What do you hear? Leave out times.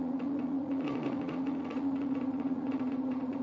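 Bus drivetrain heard from inside the cabin while cruising.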